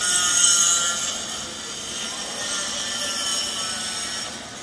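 A train moving through the station, with a high-pitched hiss and squeal from its wheels. It swells loudest about half a second in and again briefly near the end.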